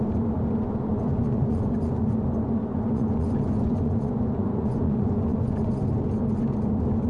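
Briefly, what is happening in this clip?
Steady road and engine noise inside a Scion tC at freeway speed.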